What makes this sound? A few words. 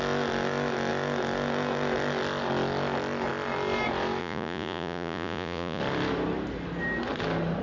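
car engine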